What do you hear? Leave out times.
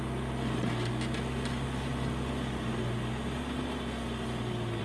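Case backhoe loader's diesel engine running and working under load.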